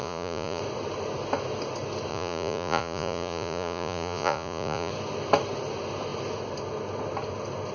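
Spaghetti being tossed and stirred in a stainless steel saucepan with a wooden spatula over a steady sizzle, with four sharp knocks of the spatula against the pan, the second the loudest.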